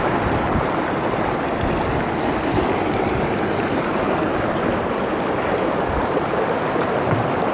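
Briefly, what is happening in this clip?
Small stream of running water flowing steadily in a narrow channel, an even rushing sound.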